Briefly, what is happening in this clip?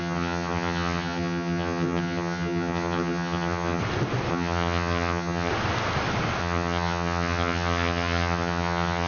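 Steady rain falling in a thunderstorm, a constant hiss with no pauses.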